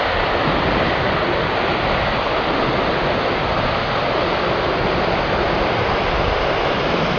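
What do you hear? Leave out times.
Water trickling and dripping inside a small flooded mine adit.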